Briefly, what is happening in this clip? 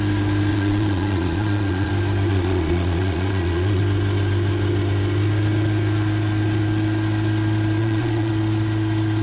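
Outboard motor of a small aluminum boat running steadily underway.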